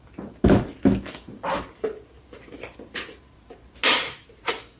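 A handheld plastic drone remote being handled over cardboard packaging: a scatter of soft knocks and taps, with a louder brief scrape about four seconds in.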